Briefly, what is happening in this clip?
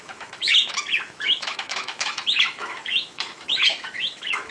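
Pet budgerigars warbling and chattering.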